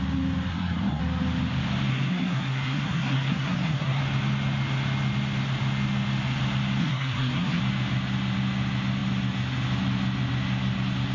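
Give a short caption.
Diesel engines of maize silage harvest machinery running steadily: first a Fendt tractor pulling a silage trailer beside the harvester.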